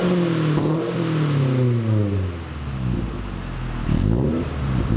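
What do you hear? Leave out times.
Subaru BRZ's 2.0-litre flat-four engine revved while standing, through a full aftermarket exhaust system. It rises and falls from idle in a run of revs.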